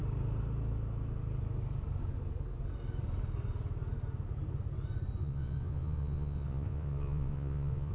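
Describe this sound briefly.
A car's engine and road noise as it drives slowly along a busy street: a steady low rumble, with other vehicles and scooters around.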